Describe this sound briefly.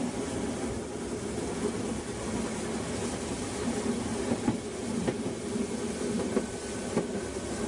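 Harz narrow-gauge steam train running along the track: a steady rolling rumble with scattered clicks from the rails.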